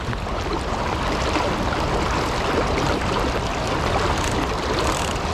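Steady rushing of creek water mixed with pouring rain.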